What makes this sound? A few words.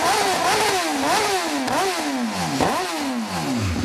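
motorcycle engine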